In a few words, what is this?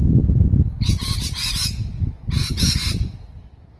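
parrot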